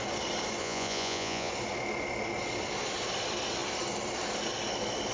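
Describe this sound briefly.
Hand sanding on a running wood lathe: a foam-backed 120-grit sanding pad rubs along a spinning wooden spindle with a steady, even rasping hiss.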